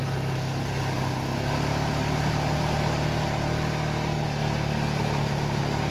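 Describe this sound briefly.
ATV (quad bike) engine running steadily under way at a fairly constant speed.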